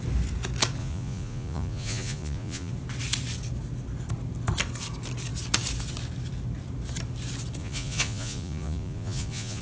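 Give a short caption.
Construction-paper strips being handled and pressed flat on a tabletop while being glued: scattered soft rustles and small taps, over a steady low hum.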